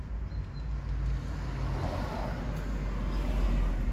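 Low, steady rumble of road traffic, swelling about two seconds in and again toward the end.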